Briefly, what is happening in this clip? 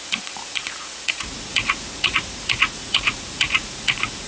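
Typing on a mechanical keyboard with Outemu Silent Yellow Jade silent tactile switches, ABS Cherry-profile keycaps, an FR4 plate and an aluminum case.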